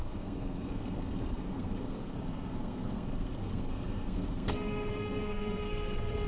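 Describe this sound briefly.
Steady road and engine noise from inside a semi-truck's cab.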